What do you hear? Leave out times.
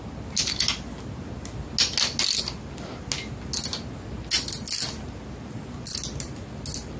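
Ratchet wrench clicking in short bursts with pauses between them as it turns the rocker arm adjusting nuts, setting the valve lash on hydraulic lifters.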